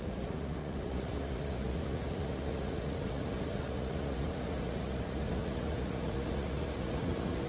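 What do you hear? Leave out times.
Porsche 911 Turbo S (991.2) twin-turbocharged 3.8-litre flat-six, heard from inside the cabin, launching from a standstill and pulling at full throttle through its PDK gearbox. The engine note climbs and drops back with each upshift.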